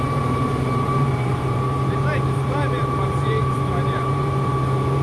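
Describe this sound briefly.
Mi-8 helicopter's turbine engines running: a steady whine over a drone.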